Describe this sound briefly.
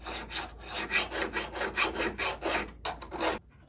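A hand file rasping over the steel jaw of a pair of duck bill pliers to ease sharp edges.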